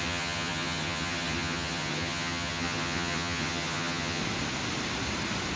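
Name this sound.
waterfall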